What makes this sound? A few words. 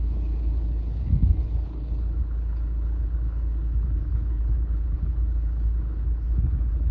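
wind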